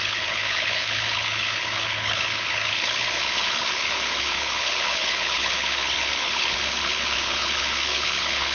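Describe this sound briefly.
Antique farm tractor engine running hard under load as it pulls a sled, a steady low drone.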